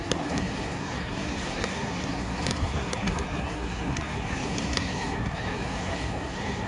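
Handheld butane blowtorch and gas grill burners giving a steady rushing hiss as a whole squid is seared, with scattered sharp clicks and crackles.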